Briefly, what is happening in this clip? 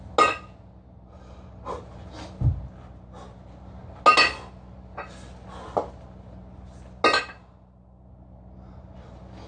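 A pair of kettlebells clinking and clanking against each other during repeated two-handed cleans and overhead presses, with sharp metallic knocks that ring briefly.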